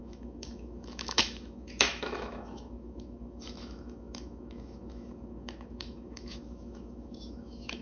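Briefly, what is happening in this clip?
Clear plastic bag crinkling as it is handled, alongside trading cards being shuffled.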